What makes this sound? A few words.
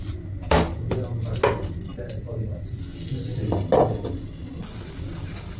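cookware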